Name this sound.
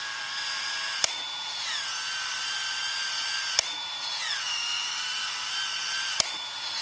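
PEX expansion tool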